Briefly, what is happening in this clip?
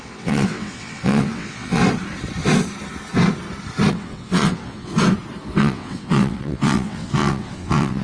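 GWR 7800 'Manor' class 4-6-0 steam locomotive chuffing as it pulls away with a train.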